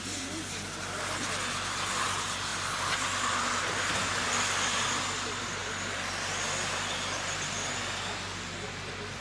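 Radio-controlled cars running laps on an asphalt track: a rushing whir of motors and tyres with a faint high whine, swelling about a second in as the cars come close and easing off toward the end.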